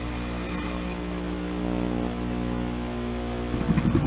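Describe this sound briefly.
Scuba diver breathing through a regulator underwater: a short hiss on each inhale.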